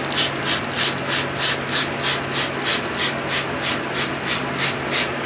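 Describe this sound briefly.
Watered-down white glue squirted from a squeeze bottle in quick repeated squeezes.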